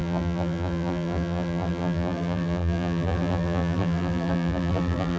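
Cat AP655F tracked asphalt paver driving slowly: its diesel engine runs with a steady drone, over a rapid string of metallic clicks and rattles from the running gear as it moves.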